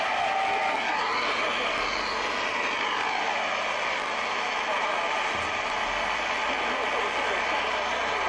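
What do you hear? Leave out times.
CB radio receiver on the 11-metre band giving steady static hiss, with faint garbled distant voices and whistling heterodyne tones.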